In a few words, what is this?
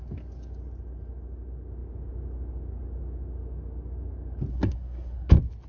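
diesel engine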